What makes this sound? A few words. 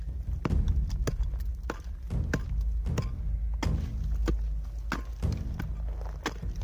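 pickaxe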